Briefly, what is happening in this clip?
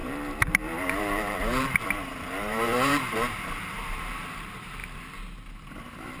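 Dirt bike engine accelerating in several rising sweeps as the rider pulls through the gears, with wind rush on the helmet-mounted microphone.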